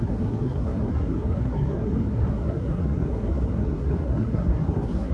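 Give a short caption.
Steady low cabin rumble of a McDonnell Douglas MD-88 airliner in flight on approach to land: airflow noise and its rear-mounted Pratt & Whitney JT8D turbofans, with a faint steady whine above the rumble.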